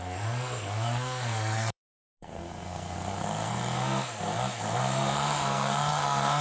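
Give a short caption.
Two-stroke chainsaw engine revved in two short bursts.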